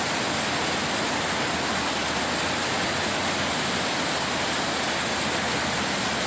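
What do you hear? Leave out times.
Steady, unbroken rush of a large whitewater rapid, its waves running high at a flow of about 25,000 cfs.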